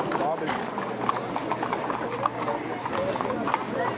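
Hooves of several Camargue horses clip-clopping on the street in an irregular patter, over the chatter of a crowd of many voices.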